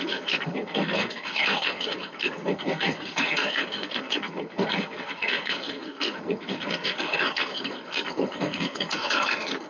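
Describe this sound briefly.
Electric concrete mixer converted into a rug washer, its drum turning a load of three rugs in soapy water: a steady churning, sloshing noise with many quick clicks and knocks.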